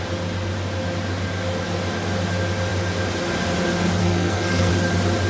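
Class 175 diesel multiple unit running in along the platform, its underfloor diesel engines giving a steady low drone that grows gradually louder as the train draws near.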